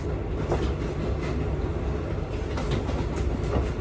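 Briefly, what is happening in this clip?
Steady low rumble of a passenger train.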